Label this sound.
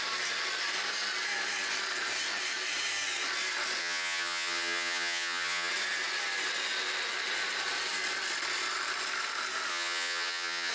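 angle grinder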